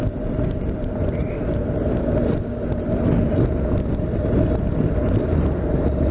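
Honda NC750X motorcycle's parallel-twin engine running steadily at cruising speed, with heavy wind and road noise on the microphone.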